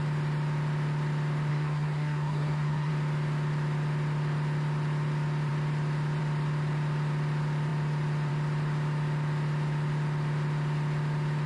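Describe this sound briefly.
Circular sawmill running under load as its large blade saws through a poplar log: a loud, steady hum from the mill and its drive.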